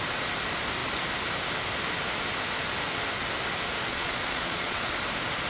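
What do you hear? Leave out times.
Steady hiss of airflow and ventilation on a Boeing 787 Dreamliner's flight deck in flight.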